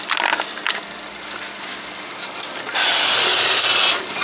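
Handling noise on a workbench: a few light clicks and knocks, then a rubbing scrape lasting about a second, a little over two and a half seconds in.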